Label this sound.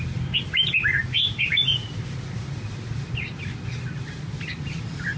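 bulbul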